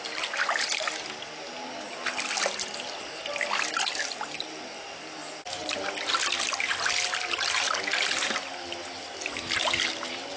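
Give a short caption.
Water trickling and splashing as a hand scoops it from an aluminium basin and pours it over a baby monkey being bathed. The short splashes and dribbles come again and again, with brief pauses between them.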